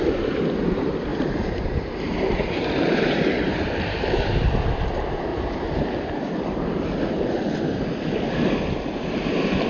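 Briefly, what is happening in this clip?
Small waves washing onto a sandy beach, with wind gusting across the microphone.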